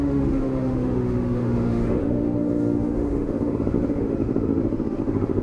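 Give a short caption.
Motorcycle engine running hard at speed.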